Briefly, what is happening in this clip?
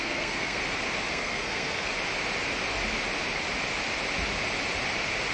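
Steady, even hiss of the recording's background noise, with a few faint low thumps.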